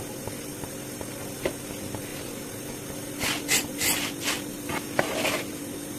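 Wooden spatula scraping and rubbing against a puffed flatbread and the pan as it is pushed round and turned: several short scrapes in the second half, over a faint steady hum.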